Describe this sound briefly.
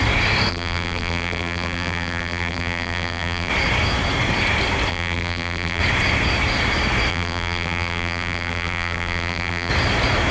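A chorus of insects chirping steadily, a fast pulsing trill that goes on without a break, with a low hum underneath.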